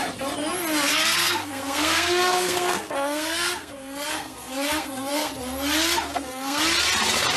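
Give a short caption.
Turbocharged RB25DET straight-six of a Nissan Skyline R33 GTST revving hard, its pitch swinging up and down again and again as the throttle is worked, with tyres squealing and hissing in repeated bursts during a smoky burnout and drift.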